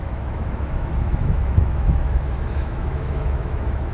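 Low, steady outdoor rumble with no clear single source.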